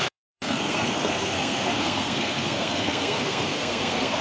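Shallow forest stream running over rocks and boulders: a steady rush of water, broken by a moment of silence near the start.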